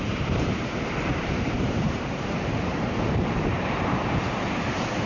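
Rough sea: heavy waves surging and breaking over a concrete harbour wall, steady and loud, with strong wind buffeting the microphone.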